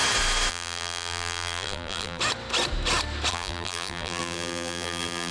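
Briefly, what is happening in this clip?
Handheld power drill running.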